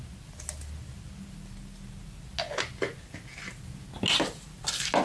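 Craft handling noises with small plastic pieces: quiet at first, then a few light clicks and taps about halfway through, and two louder sharp clicks near the end.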